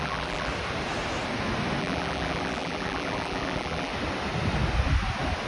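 Steady rushing of a waterfall, with a low buffeting rumble about four and a half seconds in.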